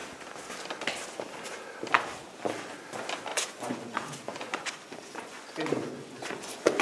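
Footsteps of people walking through a rock cave passage: irregular, uneven steps and scuffs.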